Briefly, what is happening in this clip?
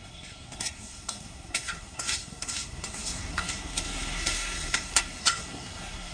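Battered chicken lollipops frying in a kadai of hot oil: a sizzle with many scattered crackles and pops, over a steady low rumble.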